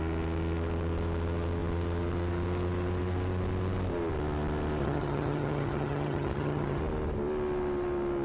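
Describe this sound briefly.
Suzuki Satria FU 150 single-cylinder four-stroke engine heard from the rider's seat under hard acceleration. It is rising in pitch through the revs with sudden drops at the upshifts, and a few brief dips where the throttle is let off and opened again.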